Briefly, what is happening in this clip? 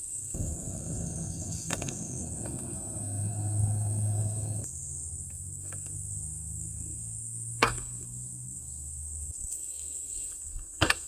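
Insects chirring steadily in a high, continuous band.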